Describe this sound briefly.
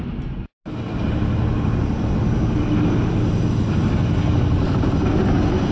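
Passenger train running on the tracks, with a steady hum made of a few held tones.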